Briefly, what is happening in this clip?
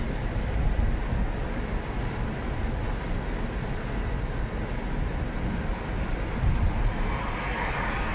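Car driving through city traffic.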